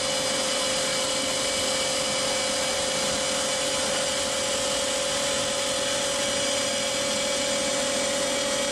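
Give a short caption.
HolzMann HOB 305PRO planer-thicknesser running steadily with a constant whine.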